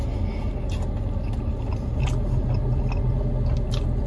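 A person chewing a mouthful of a soft, cheesy folded pizza-dough sandwich, with scattered wet mouth clicks.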